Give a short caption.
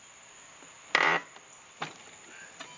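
Steel pry bar scraping and clanking against a steel wheel rim as a tire bead is levered over it on a manual tire changer.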